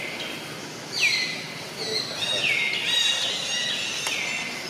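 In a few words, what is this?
bird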